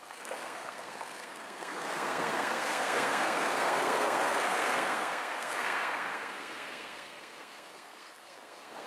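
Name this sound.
sea waves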